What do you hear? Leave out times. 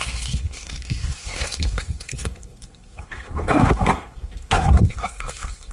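Gloved hands digging and scooping wet mud, making irregular squelching and sloshing sounds.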